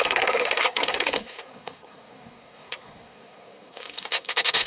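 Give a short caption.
Electric drill spinning a wire brush inside the eye of a rusty hammer head to scour out the rust.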